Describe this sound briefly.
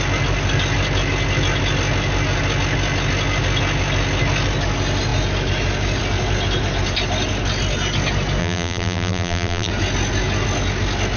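Mertz 3250 floater's engine idling steadily, heard from inside its cab.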